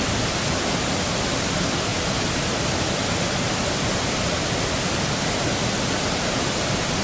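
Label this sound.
waterfall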